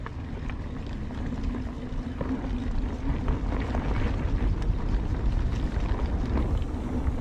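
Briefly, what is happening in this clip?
Short-travel mountain bike ridden down a dirt trail: tyre and trail noise with scattered rattles and knocks from the bike, and wind on the microphone. A steady hum runs through most of it.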